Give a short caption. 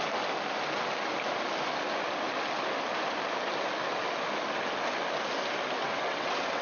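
Hail and rain falling steadily: a dense, even pattering sprinkled with many small sharp hits.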